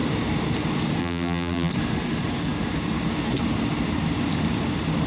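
Steady rumble of a passenger train running, heard from inside the carriage, with a few short, sharp ticks now and then.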